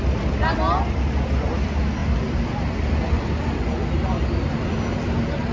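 Steady low rumble of city traffic, with a brief voice about a second in.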